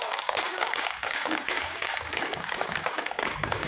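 Audience applauding, a dense patter of claps with voices mixed in, dying away near the end.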